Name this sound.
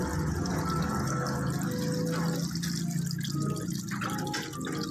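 dripping water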